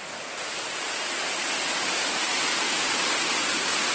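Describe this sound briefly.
Muddy floodwater rushing and pouring over a road in heavy rain.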